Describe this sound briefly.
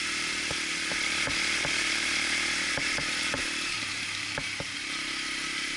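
Dirt bike engine running while riding, its pitch stepping up and down with the throttle, with frequent sharp knocks and clatter throughout.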